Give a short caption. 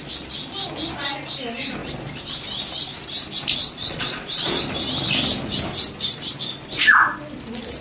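Caged finches chirping in a rapid, continuous run of short high calls.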